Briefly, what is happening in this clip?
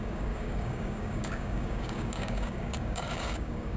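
Arc welding on a steel pipe joint.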